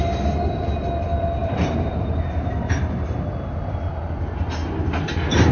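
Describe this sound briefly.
Freight train of covered hopper cars rolling slowly past on the rails, shoved by Norfolk Southern diesel locomotives, with a steady low rumble and scattered wheel clicks.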